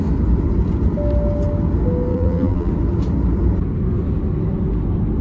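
Steady low rumble inside a Boeing 737-800 cabin, with a two-tone cabin chime about half a second in: a higher note, then a lower one, each about half a second long.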